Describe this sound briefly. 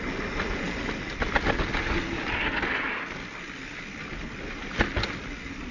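Mountain bike riding fast down a dirt trail: tyres running over dirt and gravel, with the frame and chain rattling and frequent clicks and knocks over bumps.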